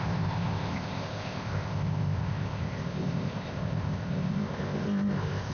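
A steady low motor hum with a slightly wavering pitch.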